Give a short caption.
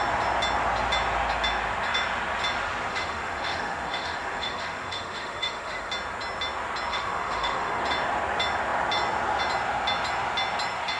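Freight train rolling past a level crossing: a steady rushing rumble of wagons on the rails.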